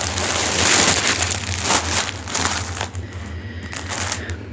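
Plastic bag crinkling as it is handled, most busily in the first three seconds, then fainter rustling with a short click near the end.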